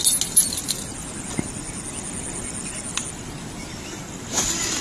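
Light metallic jingling and clicking for about a second and a half, then a short rustle near the end, over a faint steady high-pitched tone.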